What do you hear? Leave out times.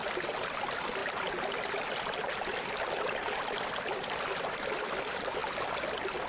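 Steady rush of running water with fine splashing.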